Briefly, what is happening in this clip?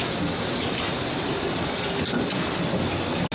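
Tap water running steadily onto a wet eel on a wooden cutting board, with occasional short knocks of a knife on the board.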